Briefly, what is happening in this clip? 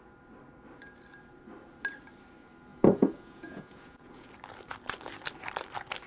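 A silicone spatula mixing creamed butter and sugar with beaten egg in a glass bowl: quick, wet scraping and squishing strokes in two long bouts.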